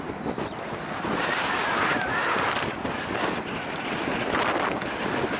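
Gusty wind buffeting the microphone, swelling about one and a half seconds in and again near the end, over the steady rush of a distant twin-engine jet airliner on the runway.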